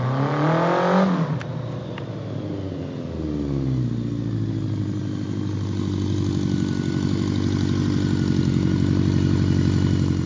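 A custom 1985 BMW K100RT motorcycle's inline-four engine, heard from a distance, revs up with its pitch rising, then drops off about a second in and rises again briefly. From about four seconds in it runs steadily and grows louder as the bike rides up close.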